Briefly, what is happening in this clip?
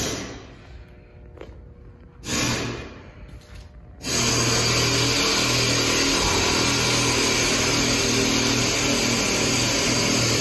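Compressed air hissing from an air tool: two short bursts.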